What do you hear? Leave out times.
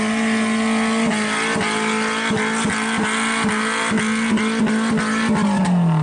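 Off-road competition vehicle's engine held at high revs as it drives up a muddy slope.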